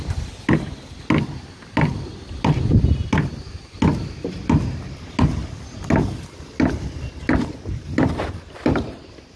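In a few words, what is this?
knocking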